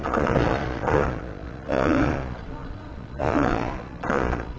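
Handling noise from the two halves of a plastic toy birdcage being turned over in the hands: about five short clicks and scrapes, two of them sharper than the rest.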